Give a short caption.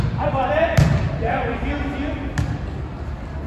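Volleyball being hit back and forth during a rally: about six sharp hand-on-ball knocks at uneven intervals.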